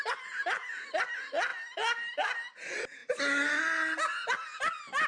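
A girl giggling in a quick run of short, high-pitched laughs, about two or three a second, with a longer breathy stretch of laughter a little after the middle.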